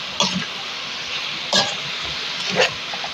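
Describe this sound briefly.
Metal spoon stirring chunks of meat and chopped onion in a stainless steel pot, with irregular clinks and scrapes of the spoon against the pot.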